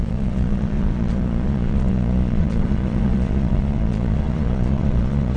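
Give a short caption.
Car engine running under way.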